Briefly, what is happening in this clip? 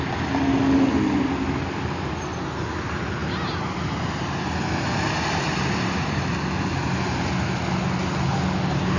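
Cars cruising past on a busy street: a steady mix of engine and tyre noise, with individual cars swelling louder as they go by.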